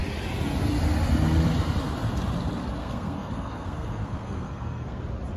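City street traffic, with a vehicle engine passing that swells about a second in and then eases to a steady rumble.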